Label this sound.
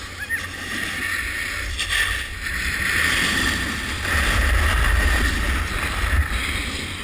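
snowboard on snow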